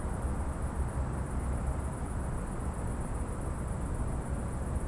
Soundscapes > Urban
Street noise in 5.1 format
Urban street noise recorded in ambisonic format. Recoded into standard 5.1 format. The six-channel file has the following channel order: left, right, center, LFE, left surround, right surround. Recorded using a Rode NT-SF1 microphone and a ZOOM F8N Pro recorder.
atmo, background-sound, birds, cars, chirping, cicadas, houses, rustling, soundscape, suburb, summer